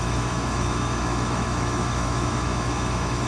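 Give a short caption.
2004 Goodman PHKJ042 3.5-ton packaged heat pump running steadily in cool mode, its compressor and condenser fan giving a constant hum with an even rushing noise over it.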